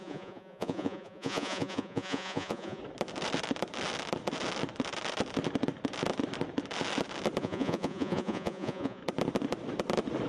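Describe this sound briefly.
Kombi 3 fireworks battery firing: a rapid, dense string of shots and crackling star bursts.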